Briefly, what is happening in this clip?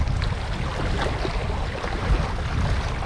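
Wind buffeting the microphone in a steady low rumble, with small waves lapping and splashing against rocks in the shallows.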